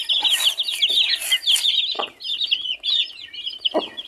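A flock of young chicks peeping all the while, a dense chatter of short, high cheeps, while the broody hen minding them gives a low cluck about two seconds in and again near the end.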